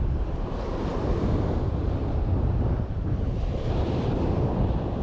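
Ocean surf washing onto a beach, swelling up twice, with wind rumbling on the microphone.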